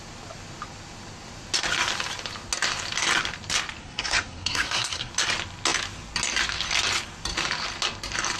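Snail shells clattering against each other and the wok as the siput sedut are stirred, an irregular run of sharp clinks and rattles starting about one and a half seconds in.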